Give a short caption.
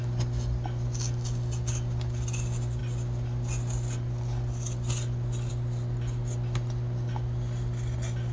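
Scattered small scratching, rubbing and clicking sounds of close-up handwork, over a steady low electrical hum.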